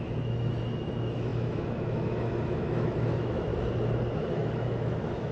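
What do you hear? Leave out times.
New York City subway train running in an underground station: steady rumble and low hum.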